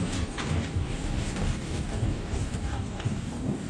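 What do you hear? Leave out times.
Steady low rumbling background noise, with a faint hum and a few short knocks.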